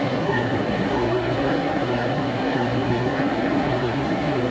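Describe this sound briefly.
Steady mechanical hum with a faint high whine from a Bullard Dynatrol CNC vertical boring mill running under power.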